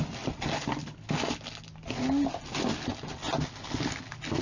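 Plastic bags rustling and crinkling, with scattered light knocks and clicks, as bagged catalogue items are rummaged through in search of one product.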